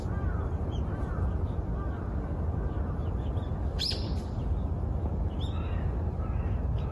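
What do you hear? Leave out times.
Wild birds chirping and calling here and there over a steady low outdoor rumble.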